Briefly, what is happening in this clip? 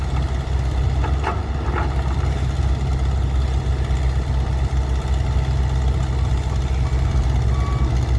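Diesel engines of an excavator and dump trucks running steadily with a low rumble, with a few sharp knocks as the excavator bucket loads soil into the dump truck's bed.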